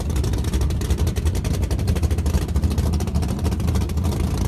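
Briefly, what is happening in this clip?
Drag race car's engine running loudly and steadily, heard close up with rapid exhaust pulsing.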